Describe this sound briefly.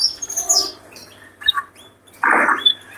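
Domestic canaries in cages giving short, scattered chirps and calls, some of them quick rising notes, with brief pauses between them.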